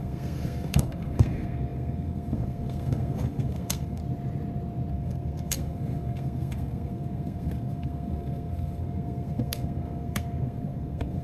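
A few sharp metal clicks and taps, spread out, as a small two-jaw bearing puller is handled and fitted around the bearing on the inducer motor's shaft, over a faint steady hum.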